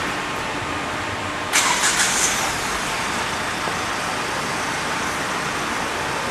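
Steady mechanical background noise of a vehicle inspection hall, with a short run of sharp knocks about one and a half seconds in.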